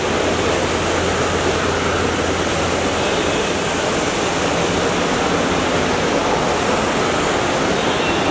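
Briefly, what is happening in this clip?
Steady, loud rushing background noise of a busy airport terminal hall, even throughout, with faint voices in it.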